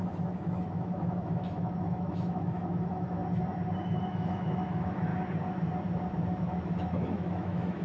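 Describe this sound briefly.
Tatra T3SU tram running along the line, heard from inside the car: a steady hum of the running car and its wheels on the rails, with a few faint clicks.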